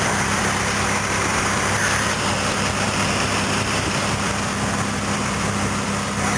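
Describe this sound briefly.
Airless paint sprayer's pump unit running steadily under load as paint is sprayed, a constant loud machine drone with a deep, even hum.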